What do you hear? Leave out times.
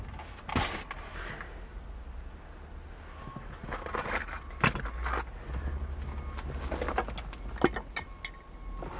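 Scattered clicks, taps and light rattles of plastic dashboard trim and its wiring being handled.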